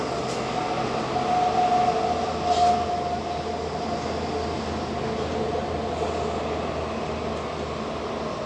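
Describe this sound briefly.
Athens Metro Line 1 electric train running, heard from inside the carriage: a steady rumble of wheels on rail and running gear.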